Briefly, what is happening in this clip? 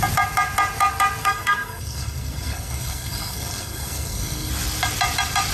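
Tomato masala sizzling in oil on a flat metal tawa.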